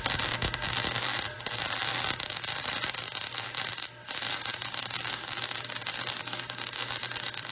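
MIG welding arc crackling steadily as ground-out cracks in a truck's steel frame are welded up. It pauses briefly twice and stops near the end.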